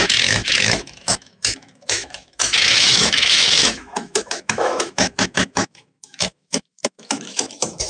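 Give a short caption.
Small magnetic metal balls clicking and clattering as they snap together and are pressed into place by hand, in rapid runs of sharp clicks with short pauses between.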